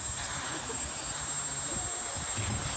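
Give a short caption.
Quadcopter drone's electric motors and propellers spinning on the ground just before lift-off: a steady rushing with a thin, steady high whine over it.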